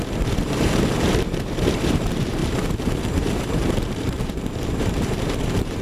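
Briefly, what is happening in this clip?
V-twin cruiser motorcycle riding at highway speed: a steady low engine and road rumble with wind rushing over the microphone.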